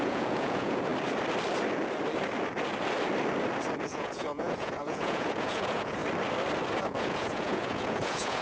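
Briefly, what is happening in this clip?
Steady wind rushing across the microphone and open ground, a continuous, unbroken noise with no let-up.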